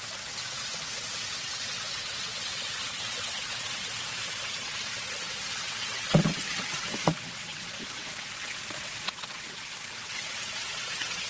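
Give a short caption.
Backyard pond waterfall splashing steadily into the pond.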